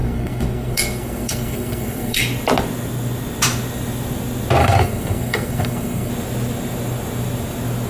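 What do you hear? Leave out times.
Metal spatulas or scoops clinking and scraping on a chilled stone plate as ice cream is worked, about nine sharp clicks.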